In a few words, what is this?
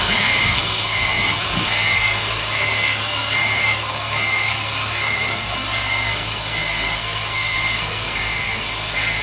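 reversing beeper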